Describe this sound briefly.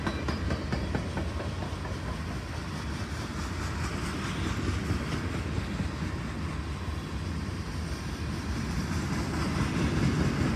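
Freight train rolling past.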